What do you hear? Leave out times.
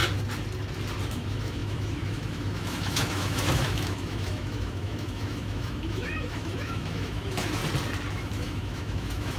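Plastic wrapping and a cardboard box rustling as aluminum cylinder heads are unpacked and handled.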